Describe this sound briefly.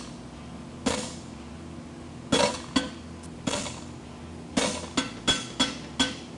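Hand hammer striking a tool set in the eye of a red-hot steel fuller blank on an anvil, each blow a sharp metallic clang with a short ring.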